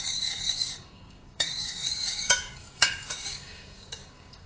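Metal spoon scraping around the bottom of a stainless steel saucepan as a little oil is stirred, in spells broken by several sharp clinks of the spoon against the pot.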